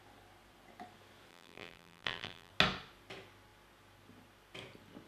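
Beer being sipped and swallowed from glasses: a few short, soft sounds with quiet between, the clearest about two and a half seconds in.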